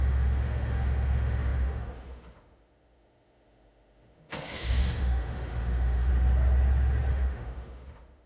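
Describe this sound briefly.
Motorhome's gasoline engine test-started on a newly fitted starter.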